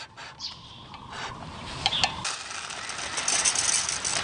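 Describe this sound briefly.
Metal camping gear clinking and clattering as a folding aluminium table and a gas-canister stove are set up and a stainless steel cup is put down. Later there is a stretch of rustling hiss as dry rice is poured from a plastic bag into the cup.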